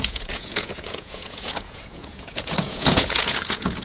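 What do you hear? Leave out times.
Quilted self-adhesive insulation sheets crinkling and rustling as they are pressed by hand onto a van's metal roof and their backing paper is peeled off.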